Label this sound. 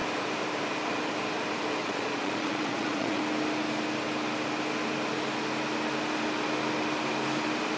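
room noise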